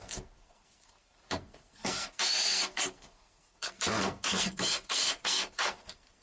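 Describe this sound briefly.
Cordless drill-driver driving screws into wood in repeated bursts, the motor's pitch rising as it spins up each time.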